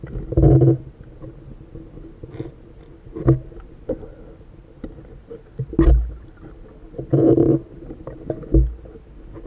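Muffled underwater sound from a diver's camera: two short rushing bursts, one near the start and one about three quarters through, and three sharp knocks in between.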